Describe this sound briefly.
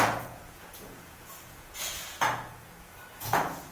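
A kitchen knife slicing a potato, each cut ending in a sharp knock of the blade on the cutting board.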